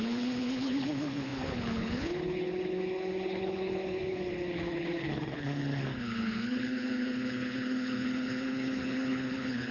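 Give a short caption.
Multirotor drone's electric motors and propellers whining, heard from the camera riding on the drone.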